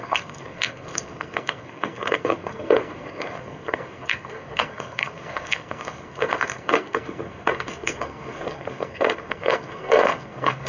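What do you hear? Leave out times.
Close-miked mukbang eating of rice and chicken curry by hand: chewing and wet mouth smacks, coming as irregular short sharp clicks throughout.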